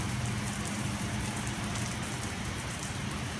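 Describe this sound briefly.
Garden hose nozzle spraying a strong jet of water onto a tiled floor, a steady hiss and patter of spray hitting the wet tiles.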